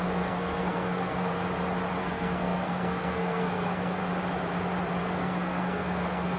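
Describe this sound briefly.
Steady in-flight drone of a jet aircraft heard from inside.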